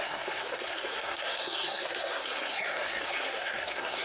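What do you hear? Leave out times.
Shallow rocky stream running over stones close by: a steady rush of water with constant small splashes.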